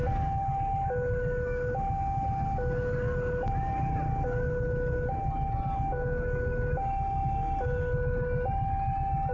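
Railway level-crossing warning alarm sounding a steady two-tone hi-lo, each tone held a little under a second, over a constant low rumble.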